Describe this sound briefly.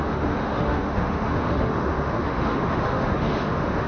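Steady rush of wind over the camera microphone while riding a Honda scooter, with the scooter's engine and surrounding road traffic mixed in underneath.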